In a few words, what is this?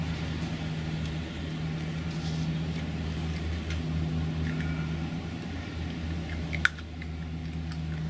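traffic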